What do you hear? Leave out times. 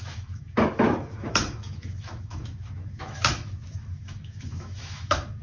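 Kitchen scissors cutting through an otter's rib bones one rib at a time.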